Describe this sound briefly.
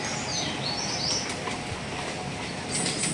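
Birds chirping outdoors.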